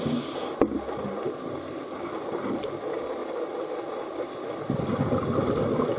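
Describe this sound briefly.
Scuba diver breathing through a regulator underwater: a short hiss on each breath in and a rush of exhaust bubbles on each breath out, several breaths in turn.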